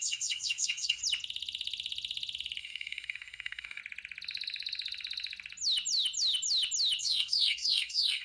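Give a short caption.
Spanish Timbrado canaries singing: long high metallic trills and rolls of rapid repeated notes that shift in pitch from phrase to phrase.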